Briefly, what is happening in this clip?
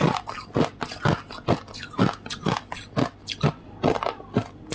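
Hard, clear ice chunks being bitten and crunched between the teeth.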